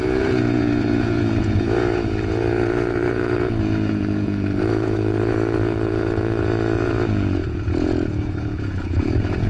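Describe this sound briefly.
Single-cylinder dirt bike engine heard from on board under race riding, revving up, shifting and dropping back again and again as the rider works the throttle through the corners.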